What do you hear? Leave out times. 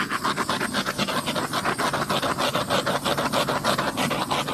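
Handheld gas torch burning steadily, its flame hissing with a rapid fine flutter, played over wet acrylic pour paint.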